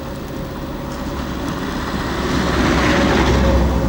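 A car driving along a snow-covered street toward and past the listener, its engine rumble and tyre hiss growing louder to a peak near the end.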